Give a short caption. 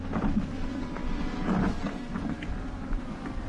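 Small camera drone buzzing steadily as it hovers and follows close by, with scattered knocks and clicks over it.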